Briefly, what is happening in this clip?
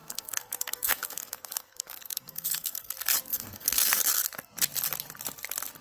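Foil booster-pack wrapper crinkling in the hands.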